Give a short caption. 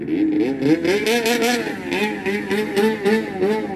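Several two-stroke racing snowmobiles running a snocross heat, their engines revving up and down over and over, with several rising and falling pitches overlapping.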